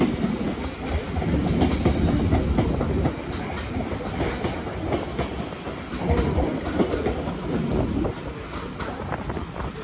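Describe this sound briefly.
A Dutch NS ICM (Koploper) intercity train running past along the platform, its wheels clattering over rail joints.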